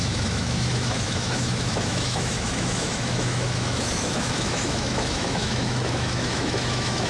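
Empty coal hopper cars of a freight train rolling past close by, their wheels clattering steadily on the rails over a low, steady hum.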